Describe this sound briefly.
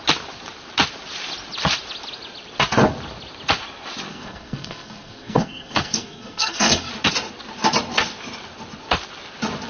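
A mattock is swung repeatedly into rooty, brushy ground.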